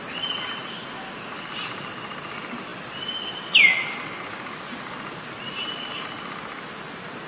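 High whistled animal calls repeated about every two seconds, each a held note that drops in pitch at its end. The loudest, about halfway through, falls sharply.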